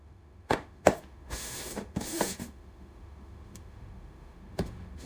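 Paper cups set down upside down on a tabletop with two sharp taps, then shuffled about with two short scraping sounds, and two more light taps near the end.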